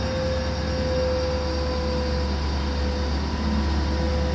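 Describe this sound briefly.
Diesel-electric locomotive TPI no. 70110 pulling away with a freight train.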